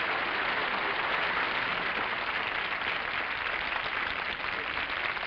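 Studio audience applauding, the clapping thinning out near the end.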